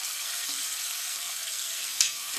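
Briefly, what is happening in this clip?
Tomato paste and onions sizzling in hot oil in a kadhai, a steady hiss.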